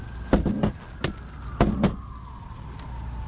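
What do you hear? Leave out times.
Electric recliner mechanism on a yacht's bow sun-pad raising the backrest, with a faint tone that slowly falls, rises and falls again, and a handful of sharp knocks.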